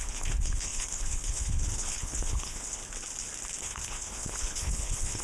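Spring water showering down from an overhanging rock cliff as a steady patter of falling drops, with many separate drop splashes on the rock.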